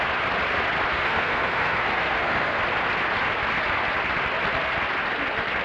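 Studio audience applauding, a steady, loud, dense clapping that holds throughout.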